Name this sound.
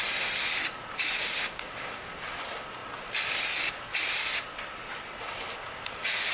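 spray paint can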